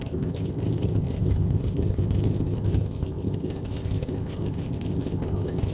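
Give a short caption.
Engine and road noise heard from inside a moving car: a steady low rumble that swells slightly now and then.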